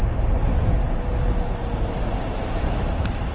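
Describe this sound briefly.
Wind rushing over the microphone of a fast-moving 3000-watt e-bike, with the faint whine of its electric motor.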